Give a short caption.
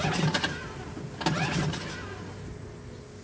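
Suzuki DF2.5 four-stroke outboard being pull-started again and again, the recoil starter cord rasping as it cranks the engine.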